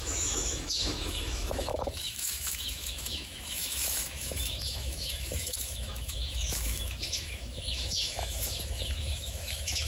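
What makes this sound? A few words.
bird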